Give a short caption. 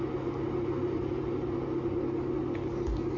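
Steady mechanical hum of a running appliance or fan.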